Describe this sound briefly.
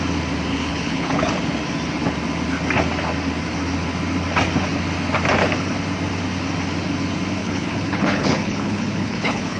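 Mahindra backhoe loader's diesel engine running steadily as the backhoe arm digs, with a handful of sharp metal clanks from the arm and bucket working the soil.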